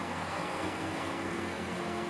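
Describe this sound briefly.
A GWR Class 166 diesel multiple unit approaches and passes.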